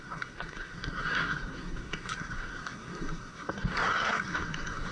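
A few light clicks and knocks from a spinning rod and reel being handled in a small boat, over a faint soft hiss that comes and goes.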